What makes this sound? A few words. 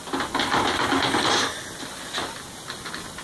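plastic toy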